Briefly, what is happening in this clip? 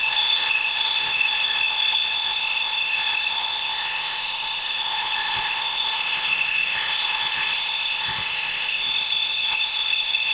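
Handheld belt sander running steadily with a high motor whine, its belt sanding the face of a glued-up poplar and alder strip cutting board.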